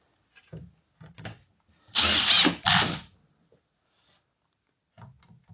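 A Milwaukee cordless driver runs in two short bursts, about half a second each, about two seconds in, driving bolts that fix a CNC gantry rail. Faint clicks of parts being handled come before and after.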